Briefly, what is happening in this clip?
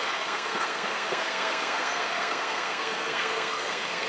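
Circus train passenger cars rolling past, their wheels clicking steadily over the rails.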